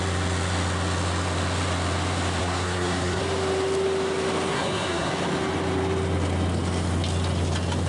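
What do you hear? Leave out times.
New Holland T8050 tractor's diesel engine running steadily under load as it pulls a Köckerling Vector cultivator through the soil.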